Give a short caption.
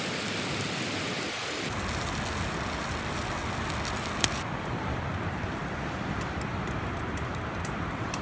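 Wood fire burning with a steady hiss and a few sharp crackling pops.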